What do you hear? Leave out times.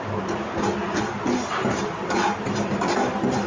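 Spatula stirring and scraping ground coriander and pistachios around a nonstick kadai, a light scratchy shuffling with scattered ticks.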